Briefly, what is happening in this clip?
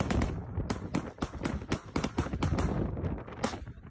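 A flock of snow geese honking overhead.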